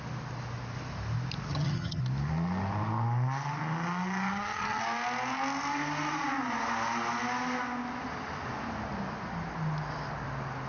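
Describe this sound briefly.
A motor vehicle's engine accelerating.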